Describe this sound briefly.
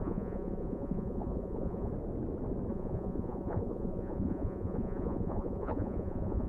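Underwater ambience: a steady low rumble of moving water with faint scattered clicks.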